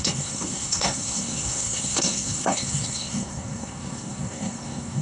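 Sliced onions, garlic and curry leaves sizzling in hot oil in a kadai, with a spatula scraping and clicking against the pan a few times as it stirs. The sizzle quietens sharply about three and a half seconds in.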